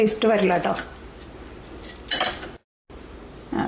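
Speech for about a second, then one short clatter of beetroot pieces dropped into a stainless steel saucepan a little after two seconds in, followed by a brief total dropout before the talking resumes.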